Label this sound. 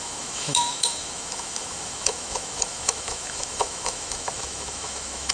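screwdriver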